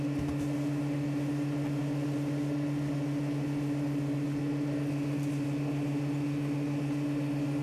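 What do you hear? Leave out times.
Fishing boat's engine running steadily under way: a loud, even, low hum that holds one pitch throughout.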